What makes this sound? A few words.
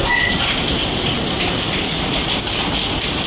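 rain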